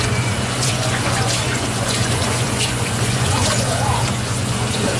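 Water running from a faucet onto a cutting board in a sink, splashing and trickling steadily, with scattered small clicks and knocks from handling and a steady low hum underneath.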